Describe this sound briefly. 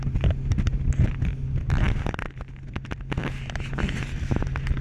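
RIB boat's engine running steadily under way across open water, with rushing wind and water noise and many irregular knocks and crackles.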